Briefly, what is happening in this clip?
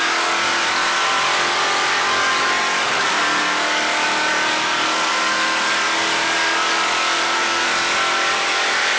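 Racing stock car engine heard from inside the cockpit.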